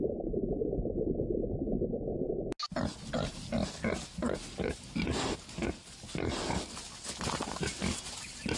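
Piglets grunting in a string of short grunts, about two a second. They start after a dull, muffled rumbling noise that ends abruptly about a third of the way in.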